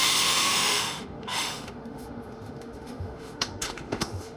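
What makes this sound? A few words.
cordless screwdriver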